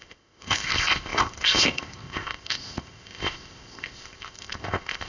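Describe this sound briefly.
Close-miked chewing of a mouthful of fried fish.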